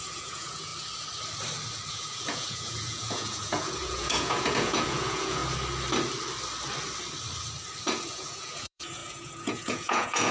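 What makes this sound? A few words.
spatula stirring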